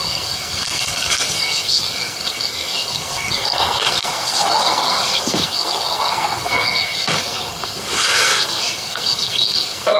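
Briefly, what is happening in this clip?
Outdoor morning ambience dominated by many small birds chirping continuously at a high pitch.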